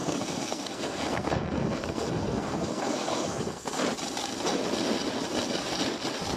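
Wind rushing over the microphone of a hand-held camcorder carried at speed down a snowy slope. The noise is loud and rough, and it swells and dips unevenly.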